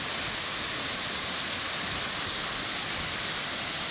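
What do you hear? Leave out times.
Waterfall running: a loud, steady rush of falling water.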